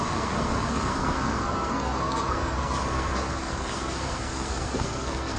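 Mountain bike rolling along at speed: a steady rush of tyre noise and wind on the microphone, with a low rumble underneath.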